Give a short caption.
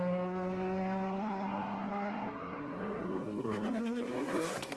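BMW drag cars' engines at full throttle, their pitch climbing through each gear and dropping sharply at every shift, one hard acceleration after another, with a few brief sharp noises in between.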